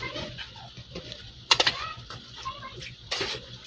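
Metal spoon clinking and scraping against an aluminium pot while scooping cooked penne out of it, with sharp clinks about halfway through and again near three-quarters of the way.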